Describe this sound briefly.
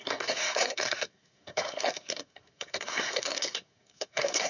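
Hard plastic toy tea-set pieces clicking, knocking and rattling as they are handled: a lid lifted off a clear plastic teapot-shaped case, and cups, saucers and spoons taken out and set down. The clicks and clatter come irregularly, with short pauses between them.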